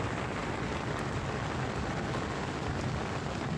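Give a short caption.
Steady rain falling.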